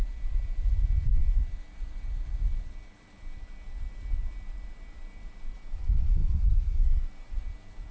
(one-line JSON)
{"title": "Bercylaan, Amsterdam, Nederland - Wasted Sound Construction Site", "date": "2019-10-30 11:43:00", "description": "Wasted Space\n‘‘The space platform offers a lot of waste. Maybe only consists of waste and objects (no waste). This could also be seen as Empty space and filled space. Unused space and used space. ........ Because all space has a potential use. All space can become the place or the space for a particular activity. This activity often is marked by the architecture.’’", "latitude": "52.39", "longitude": "4.90", "altitude": "3", "timezone": "Europe/Amsterdam"}